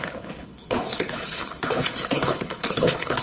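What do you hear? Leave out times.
Wooden spatula stirring beaten eggs and sugar in a mixing bowl, scraping round the bowl with several sharp knocks against it.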